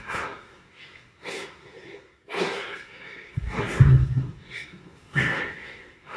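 Hard, rapid breathing of a man mid-workout doing burpees: short, sharp exhales and gasps about every half second to a second. One heavy low thud about three and a half seconds in is the loudest sound.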